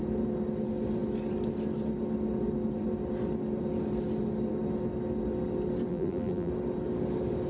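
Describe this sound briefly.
Airbus A321neo's Pratt & Whitney geared turbofan engines heard from inside the cabin, humming with several steady whining tones.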